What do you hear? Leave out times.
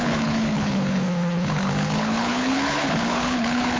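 On-board sound of a Suzuki GSX-R600 racing motorcycle's inline-four engine at high revs, with wind rush.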